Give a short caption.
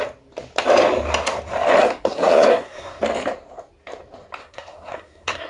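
Hard plastic Playmobil toy pieces being handled, clicked together and scraped across a laminate floor, in irregular bursts of clicks and rustling with short pauses between them.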